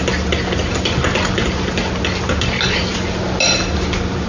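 Metal fork beating waffle batter in a glass bowl: a steady run of small clicks and scrapes, with one louder ringing clink of the fork against the glass about three and a half seconds in.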